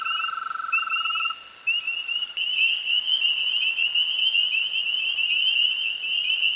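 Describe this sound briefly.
Dense chorus of many frogs calling, a constant high-pitched pulsing peeping.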